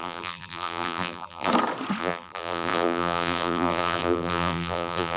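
Water splashing and sloshing underfoot as a person wades through a shallow creek, towing a small boat by a rope.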